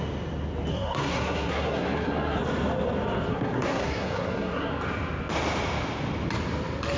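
Badminton rackets striking shuttlecocks: several sharp hits at irregular intervals, each ringing on briefly in a large echoing sports hall.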